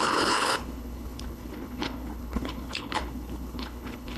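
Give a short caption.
A person eating ramyun noodles.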